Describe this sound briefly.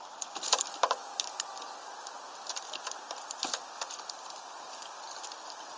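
Scattered sharp clicks and taps of birds pecking at and cracking sunflower seeds on a wooden platform feeder, with husks rattling on the tray.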